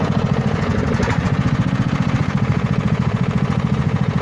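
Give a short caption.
Ride-on lawn mower's petrol engine running on diesel fuel.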